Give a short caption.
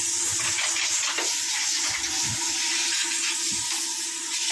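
Steady hiss of compressed air from a paint spray gun over a steady hum.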